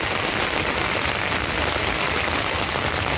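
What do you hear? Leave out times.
Steady rain falling: a dense, even hiss of many small drop ticks.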